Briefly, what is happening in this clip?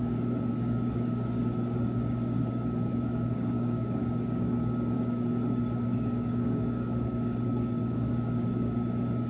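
Steady electrical hum of running aquarium equipment, made of several constant tones over a low drone.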